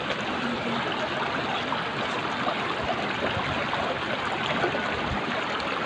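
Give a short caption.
Shallow, rocky mountain stream rippling and trickling over stones: a steady, even rush of running water.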